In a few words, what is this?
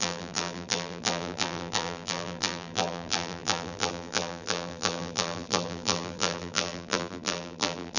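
hammer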